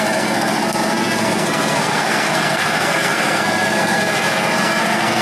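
GAZ-66 truck's engine idling steadily, holding an even speed with no revving.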